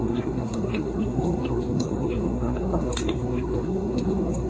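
A person chewing a mouthful of soft millet and bean soup close to the microphone: faint, irregular wet mouth clicks and smacks over a steady low hum.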